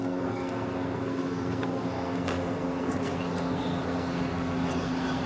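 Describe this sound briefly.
A steady low hum with a few faint short bird chirps.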